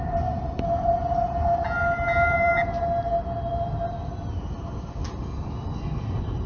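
Atlanta Streetcar tram approaching and pulling into the stop, with a steady high whine over a low rumble; the whine fades about four and a half seconds in. A brief two-tone signal sounds about one and a half seconds in and lasts about a second.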